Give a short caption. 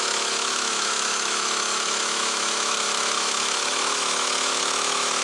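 Small petrol engine driving a portable band sawmill, running steadily as the blade goes through a log.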